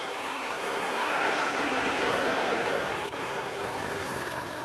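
A passing road vehicle: a steady noisy rush that swells to its loudest in the middle and then fades. There is a single sharp click about three seconds in.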